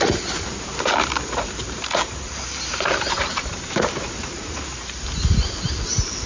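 Scattered crackles and snaps of dry bamboo litter, leaves and twigs being trodden or handled, about five sharp ones in the first half with the loudest about three and a half seconds in, then fainter.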